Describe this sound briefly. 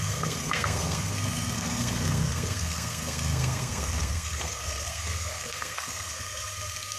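Sliced shallots, green chillies and whole spices sizzling steadily in hot groundnut oil and ghee in a pressure cooker, the onions being sautéed until they soften and colour.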